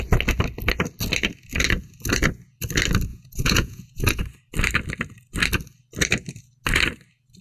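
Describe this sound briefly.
Close-up crackling, scraping and clicking handling sounds.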